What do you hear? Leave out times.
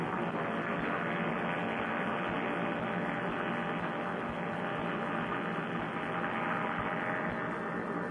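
Paramotor trike engine and propeller droning steadily in cruise flight, a constant hum muffled and cut off at the top as if picked up through a Bluetooth headset microphone.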